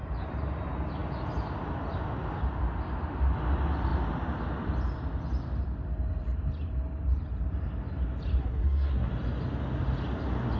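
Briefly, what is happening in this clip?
Steady outdoor city-street ambience with a heavy, uneven low rumble and a few faint chirps.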